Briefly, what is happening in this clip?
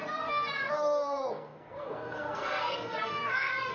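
Young children's high-pitched voices, shouting and squealing in play, with long falling and rising swoops in pitch.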